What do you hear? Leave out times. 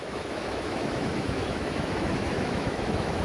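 Sea surf breaking and washing up a flat sandy beach: a steady rush of waves and foam.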